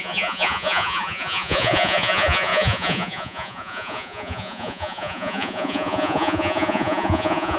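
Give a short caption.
Domestic pigeons cooing.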